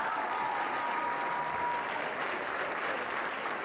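A large audience applauding, the clapping dense and steady. For about the first two seconds one long high whoop is held above the applause.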